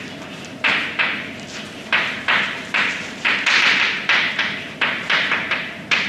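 Chalk writing on a blackboard: a quick, irregular run of short taps and scratching strokes, about three a second.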